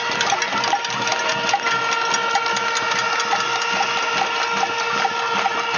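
A large crowd banging pots, pans and lids with spoons in a cacerolazo protest: a dense, continuous metallic clatter of many overlapping strikes.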